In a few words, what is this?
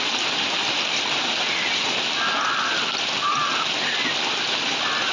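rain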